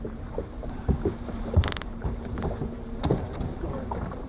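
Scattered knocks and clicks on a bass boat's front deck as the angler shifts about on it, the loudest a single sharp, ringing click a little under two seconds in, over a faint steady hum that stops a little past three seconds.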